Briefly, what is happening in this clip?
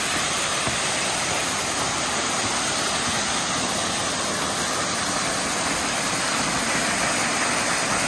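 Rushing water from a mountain waterfall and the rocky stream below it, a steady noise that grows slowly louder.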